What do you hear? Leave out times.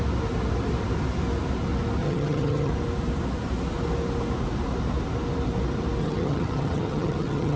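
Steady low rumble of a car heard from inside its cabin as it rolls slowly out of a car wash tunnel, with a faint hum that comes and goes.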